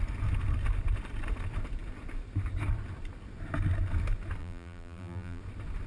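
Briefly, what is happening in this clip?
Mountain bike descending a rocky dirt singletrack: a steady low rumble of wind on the action camera's microphone and tyres on the dirt, broken by frequent knocks and rattles as the bike hits bumps.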